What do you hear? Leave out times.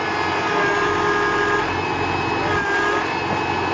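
TAFE tractor-mounted backhoe's diesel engine running steadily while the hydraulic boom digs, with a steady high whine over the engine note.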